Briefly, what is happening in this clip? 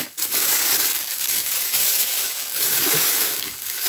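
Hands rummaging through a drawer of small items: plastic bags and wrappers crinkling and rustling, with light clicks and knocks of small objects, in fits and starts with short pauses.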